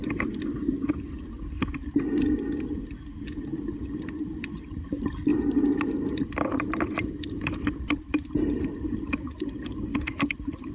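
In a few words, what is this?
underwater water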